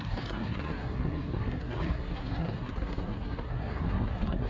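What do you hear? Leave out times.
Wind buffeting the microphone of a mountain bike rider on the move: a loud, steady low rumble, with faint clicks here and there.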